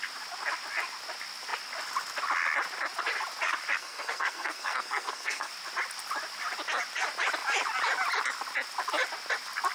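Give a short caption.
Mallard ducks quacking.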